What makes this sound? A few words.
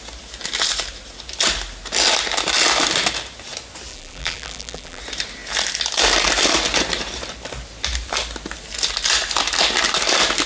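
card pack wrapper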